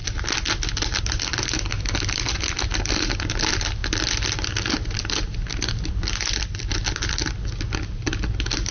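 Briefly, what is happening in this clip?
Thin plastic food sachets and wrappers crinkling and being torn open by hand in irregular bursts.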